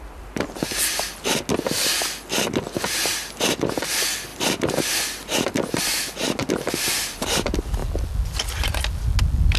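Tent fabric rustling and crinkling in repeated bursts of handling, with sharp clicks, as a canvas tent is pitched. Later a low rumble comes in, with a few clicks and rustles as the canvas seat is fitted onto a wooden folding camping chair.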